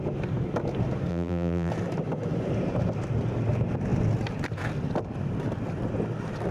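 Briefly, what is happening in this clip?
Skateboard wheels rolling over the ground, a loud steady rumble, with a few sharp clacks now and then.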